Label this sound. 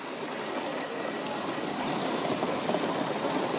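model steam locomotive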